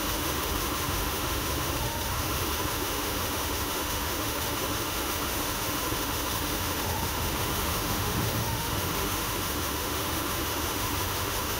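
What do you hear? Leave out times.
Subaru Impreza's flat-four engine idling steadily, heard at the engine bay, with an intermittent misfire that makes the idle drop: a single-cylinder misfire on cylinder 3.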